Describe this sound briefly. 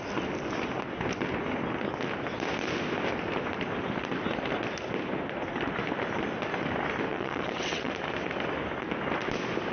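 Many fireworks going off at once across a wide area: a dense, continuous run of bangs and crackles at an even level, with no single burst standing out.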